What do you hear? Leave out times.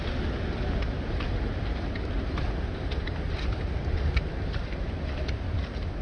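Wind rumbling on the microphone over a steady wash of sea surf, with faint irregular clicks of footsteps on the paving stones.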